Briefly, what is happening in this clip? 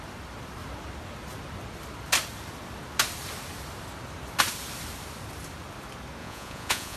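Dry bamboo snapping and cracking in about nine sharp, irregular cracks, over a steady hiss.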